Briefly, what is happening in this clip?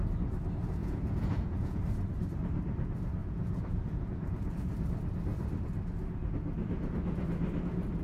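Running noise of a JR West 223 series electric train heard inside the KuMoHa motor car: a steady, loud rumble of wheels on rail. A wheel on this set has a flat spot, which gives an abnormal flat-wheel sound.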